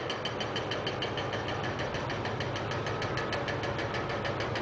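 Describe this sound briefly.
Small tug's twin Detroit Diesel two-stroke engines running steadily at idle.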